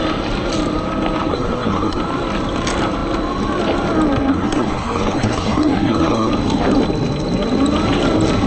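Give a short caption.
Electric motor and gear whine of a 1/10-scale RC rock crawler, rising and falling in pitch as the throttle changes while it crawls. Its tyres crunch and click over loose stones a few times.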